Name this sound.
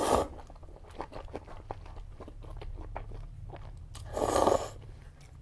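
noodle slurping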